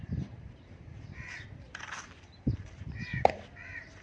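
Crows cawing, short harsh calls repeated a few times. A sharp click or knock about three and a half seconds in is the loudest sound.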